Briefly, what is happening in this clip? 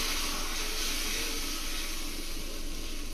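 Madua (finger millet) and maize batter sizzling as it is poured onto a hot pan.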